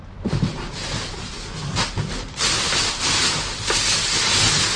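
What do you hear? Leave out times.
Plastic bags and packaging rustling and crinkling as someone rummages through a bin.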